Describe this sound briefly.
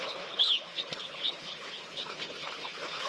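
African elephants wallowing in wet mud at the water's edge.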